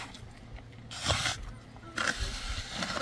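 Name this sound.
trowel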